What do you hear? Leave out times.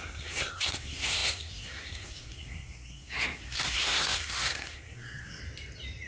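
Scattered short bird chirps over a faint outdoor background, broken by several short bursts of rustling noise.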